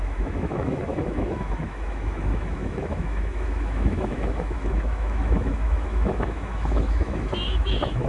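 Wind buffeting the microphone from a moving car, over a steady low rumble of the car and road.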